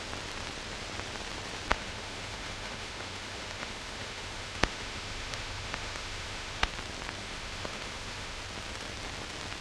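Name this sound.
film noise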